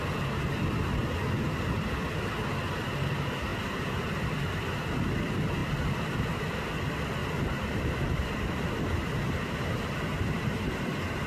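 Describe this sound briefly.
Rice-loading conveyor and chute running, with a steady loud mechanical roar and hiss as loose rice pours down the chute into a barge's hold.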